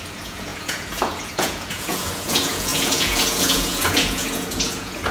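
Kitchen sink tap running for a couple of seconds, after a few light knocks.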